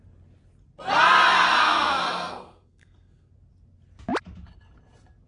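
A loud, drawn-out vocal sound, falling slightly in pitch, lasts about a second and a half, about half a second in. Midway through, a spoon gives one brief, sharp squeak as it scrapes the ceramic bowl clean of soy-milk broth.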